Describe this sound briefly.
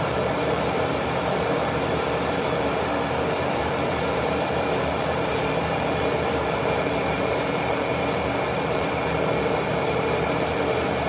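Manual metal lathe running steadily.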